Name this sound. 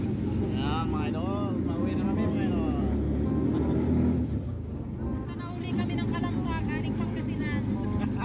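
jeepney engine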